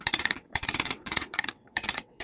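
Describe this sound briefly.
Steel chisel cutting into teak by hand.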